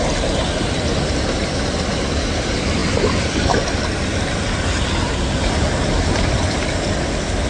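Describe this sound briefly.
Steady outdoor background noise beside a river.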